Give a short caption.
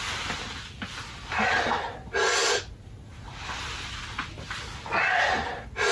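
A weightlifter breathing hard under a loaded barbell while squatting.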